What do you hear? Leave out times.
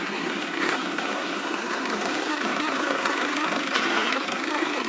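Steady engine-like running sound, like a tractor idling.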